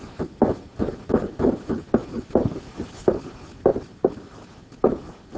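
A stylus tapping and knocking against a writing surface as words are handwritten: irregular sharp taps about two a second, sparser near the end.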